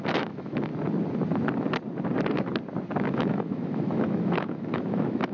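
Wind buffeting the microphone in gusts over the continuous rush of heavy surf breaking on the shore.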